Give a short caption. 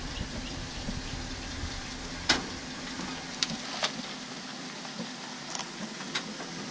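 Chevrolet pickup truck's engine idling steadily.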